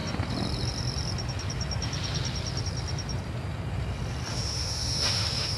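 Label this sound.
insects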